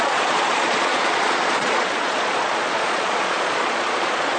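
Rushing water of a rocky mountain stream tumbling over boulders and small cascades: a steady, even rush, slightly softer from about two seconds in.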